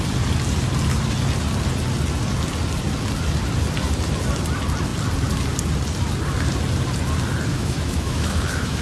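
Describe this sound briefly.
Steady rain falling, a patter of many small drop ticks over a steady low rumble.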